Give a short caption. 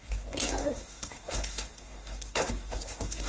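Schnauzers scrabbling and playing around a plastic toy barn: irregular clicking and tapping of claws and paws on tile and plastic, with knocks of the toy.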